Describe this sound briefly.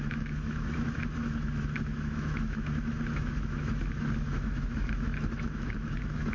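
Snowmobile engine running at speed.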